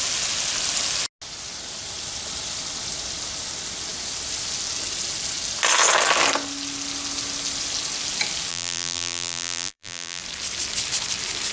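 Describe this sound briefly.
Peanuts sizzling in hot frying oil.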